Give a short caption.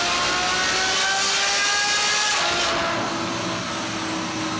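Ferrari F12's naturally aspirated F140 V12 running a full-throttle dyno pull from first gear.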